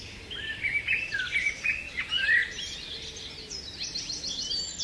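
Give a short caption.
Several songbirds singing at once, overlapping chirps, slurred whistles and quick trills.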